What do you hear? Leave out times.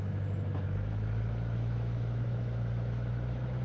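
Small crawler bulldozer's diesel engine running under load while grading dirt.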